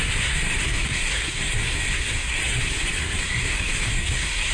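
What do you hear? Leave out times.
Steady rumble of moving trains on the rails mixed with wind buffeting the microphone, heard from an open platform of a passenger train running close alongside a double-stack container freight.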